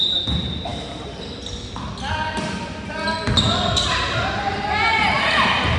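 A basketball being dribbled on a hardwood gym floor, with irregular thumps. Near the start, a long steady referee's whistle sounds for about two seconds. Players and spectators talk and call out through the second half.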